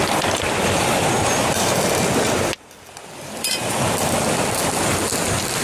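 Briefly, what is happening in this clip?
Waves washing onto a pebble beach, a steady wash of surf, with the sharp snaps and crackles of a wood campfire.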